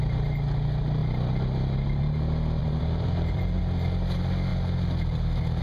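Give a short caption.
Off-road vehicle engine pulling along a dirt trail, its pitch climbing and dropping again and again as the throttle and gears change.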